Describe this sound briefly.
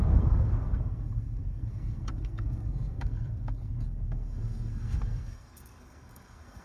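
A van driving on a road.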